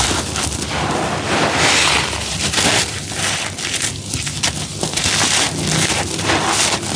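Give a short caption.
Dry, grainy charcoal cakes crumbling in bare hands: a gritty rustle of powder and crumbs sifting through the fingers, broken by irregular crunches and small cracks as lumps break apart.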